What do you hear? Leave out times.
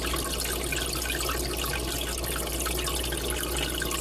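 Aquarium air bubbler sending a stream of bubbles up to the surface: a steady, crackling bubbling and trickling of water over a low steady hum.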